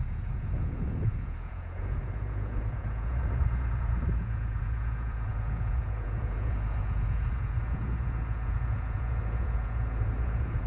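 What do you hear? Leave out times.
John Deere 544G wheel loader's diesel engine running under load as it lifts and carries a compact track loader on its bucket.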